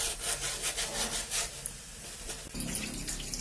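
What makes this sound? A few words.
frying, tap water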